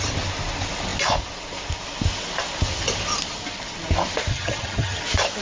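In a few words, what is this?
rooster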